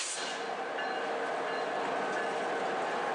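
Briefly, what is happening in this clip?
Freight train's double-stack intermodal well cars rolling past.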